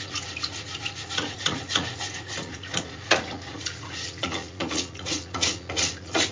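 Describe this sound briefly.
Brush scrubbing an oily engine timing chain cover in a bench-mounted parts washer tub, with irregular scratchy strokes and small knocks of the metal part against the tub. A steady low hum from the washer's small aquarium-type pump and running degreaser fluid lie underneath.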